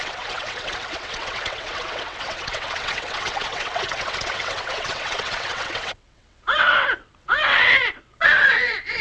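A stream running steadily, cutting off suddenly about six seconds in. Then a baby cries three times, each cry rising and falling in pitch.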